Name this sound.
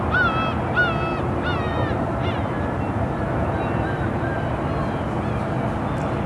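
bird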